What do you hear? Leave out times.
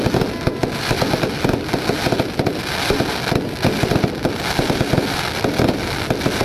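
Fireworks display with a continuous rapid barrage of bangs and crackling.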